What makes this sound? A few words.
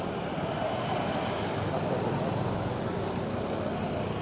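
vehicle horn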